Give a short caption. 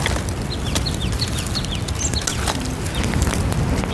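Sharp knocks and cracks as a stick prods charred wood and charcoal in a fire pit.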